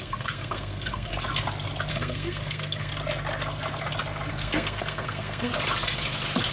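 Eggs frying in hot oil in a non-stick frying pan: a steady sizzle with scattered crackling pops, louder near the end.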